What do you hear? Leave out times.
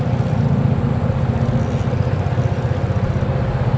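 A steady low engine drone that holds about the same pitch and level throughout.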